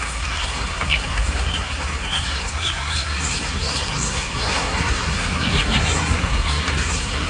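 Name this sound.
chick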